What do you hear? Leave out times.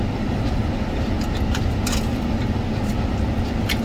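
Steady low rumble of an idling vehicle, heard from inside its cabin. Over it come a few short, faint clicks and crunches from eating a salad with a plastic fork.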